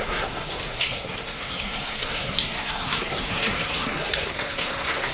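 Water pouring down through a leaking ceiling from a flood on the floor above: a steady rush of running water with irregular splashes.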